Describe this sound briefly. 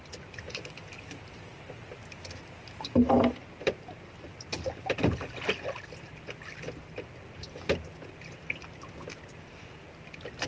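A caught coral grouper being unhooked and handled on a small boat: scattered clicks and knocks of hook, jig and fish.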